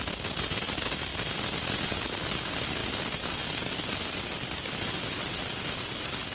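Senko hanabi (Japanese incense sparkler) burning: a steady soft hiss with faint crackles as its glowing dross ball throws off branching sparks.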